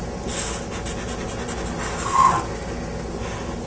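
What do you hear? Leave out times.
Felt-tip marker drawing on paper: faint scratching strokes as the lines are inked.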